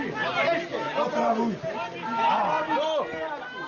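Several voices talking over one another close to the microphone, the chatter of people at the pitch side during play.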